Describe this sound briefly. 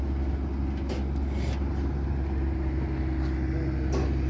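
Low, steady hum of a vehicle engine running.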